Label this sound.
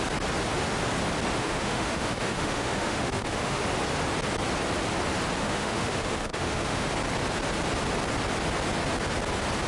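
static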